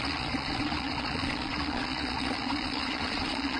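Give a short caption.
Water running steadily through a small-scale dam spillway model, pouring over the spillway and through a V-notch weir, with a steady low hum underneath.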